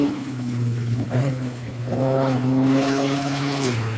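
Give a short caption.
Perodua Bezza with an aftermarket Akrapovic exhaust accelerating hard, its exhaust note climbing and dropping back in steps as it runs through the gears.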